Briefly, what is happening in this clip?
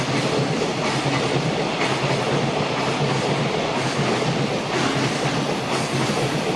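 EF210 electric freight locomotive approaching with a steady whine.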